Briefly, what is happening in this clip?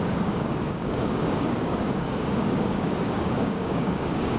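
Wind rushing over a helmet-mounted camera's microphone as a Yamaha XSR700 motorcycle rides at road speed.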